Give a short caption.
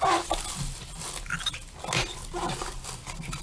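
A cardboard trading-card hobby box being opened and its foil card packs handled: crinkling and tearing of the packaging.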